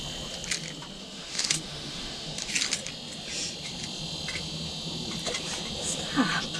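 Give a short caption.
Scattered light clicks and rustles of hands handling an ice-fishing jig rod and its inline reel, over a steady low hum and hiss.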